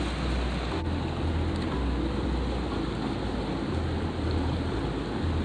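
Fast mountain stream rushing over rocks and boulders: a steady, unbroken rush of water.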